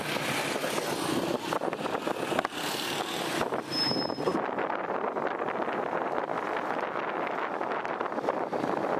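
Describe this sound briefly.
Wind rushing over the microphone and road traffic noise while riding through city streets.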